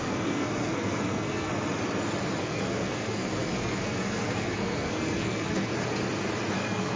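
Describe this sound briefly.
A large engine running steadily, with a loud, even rushing hiss over a low hum.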